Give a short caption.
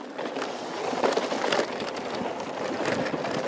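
2013 Norco Truax mountain bike rolling fast down a dirt and gravel trail: tyres crunching over the ground and the bike rattling over bumps.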